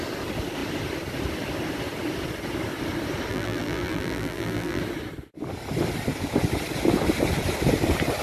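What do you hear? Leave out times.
Sea surf washing onto a sandy beach, largely covered by wind buffeting the microphone.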